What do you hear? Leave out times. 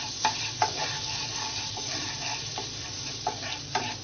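Finely chopped garlic sizzling in foaming melted butter in a nonstick frying pan. A wooden spatula stirs it, scraping and tapping against the pan bottom many times over the steady sizzle.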